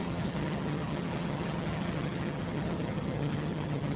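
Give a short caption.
Machinery inside the Silver Spade, a Bucyrus-Erie 1950-B electric stripping shovel, running loud and steady as the deck and upper works swing.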